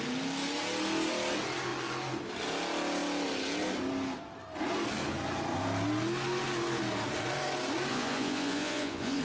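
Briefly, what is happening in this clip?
Monster truck engine revving up and down over and over.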